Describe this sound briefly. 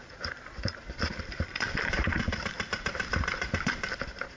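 Paintball markers firing: scattered single shots.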